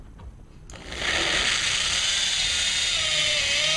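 Power drill boring a hole through stacked pine pallet boards, starting about a second in. The motor whine sags a little midway as the bit loads up, then picks back up.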